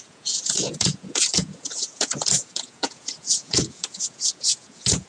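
2018 Bowman baseball trading cards being flicked through by hand, one card slid off the stack after another: a quick, irregular run of light clicks and slaps of card on card.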